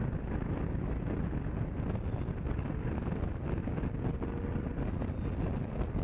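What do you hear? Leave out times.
Motorcycle engine and exhaust running steadily while riding at road speed, with wind buffeting the microphone.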